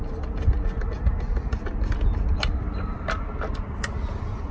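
Hand screwdriver tightening the screws of a gas meter module's plastic cover, giving a few faint scattered clicks over a steady low rumble.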